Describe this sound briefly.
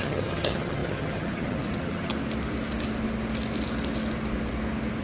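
Cats grooming one another: faint, scattered wet licking clicks and soft fur rustling over a steady low hum.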